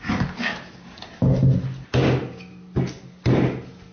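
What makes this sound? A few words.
knocking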